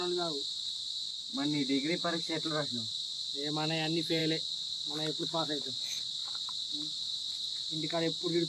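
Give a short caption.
Steady high-pitched drone of insects, with two men talking over it.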